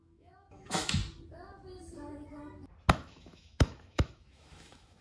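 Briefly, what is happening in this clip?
A short rustle.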